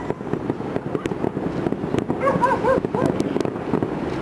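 Fireworks over the city popping and crackling in a dense, continuous stream, with a dog barking a quick run of about four barks halfway through and again near the end.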